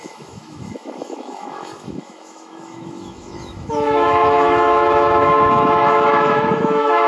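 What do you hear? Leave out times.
Multi-note air horn of an approaching MRS GE AC44i diesel locomotive sounding.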